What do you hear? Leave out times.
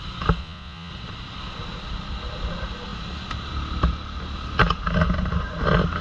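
Motorcycle riding at road speed, heard from the bike itself: engine running under heavy wind noise on the microphone, with scattered thumps.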